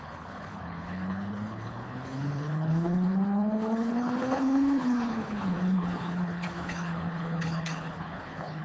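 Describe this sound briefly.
A road vehicle's engine accelerating in the street below.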